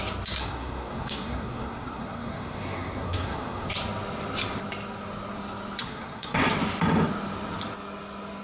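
Scattered light clicks and metallic ticks of a bicycle hub and a steel vernier caliper being handled, with two short rougher scrapes about six seconds in.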